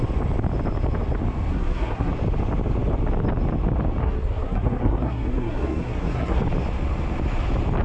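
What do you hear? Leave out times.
Garbage truck driving: steady engine and road noise, with wind buffeting the microphone.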